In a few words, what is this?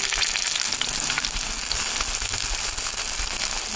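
deep frying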